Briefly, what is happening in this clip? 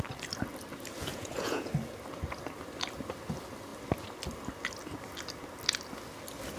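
A man eating with his hand close to a lapel microphone: faint chewing with scattered wet mouth clicks and smacks, and his fingers now and then scraping the last rice off a metal plate.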